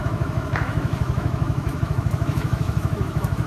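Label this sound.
engine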